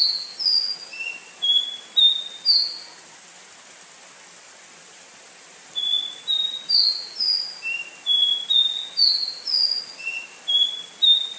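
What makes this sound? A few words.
seedeater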